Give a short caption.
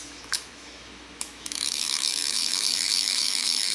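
Zorro Wanu baitcasting reel being worked by hand: a few separate clicks.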